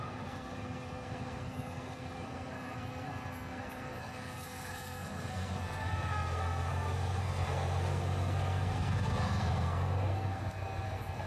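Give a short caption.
John Deere 6190R tractor's six-cylinder diesel engine running steadily while driving a FAE hammer forestry mulcher that shreds brush and debris.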